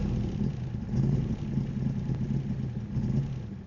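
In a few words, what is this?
engine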